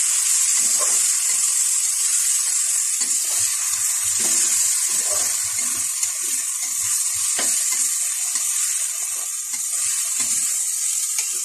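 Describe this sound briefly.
Chopped onions, tomatoes and spices sizzling in hot oil in a kadai, with a metal spatula scraping and stirring them in repeated strokes.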